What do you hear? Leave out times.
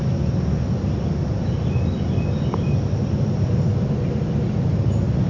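Summer woodland dawn ambience.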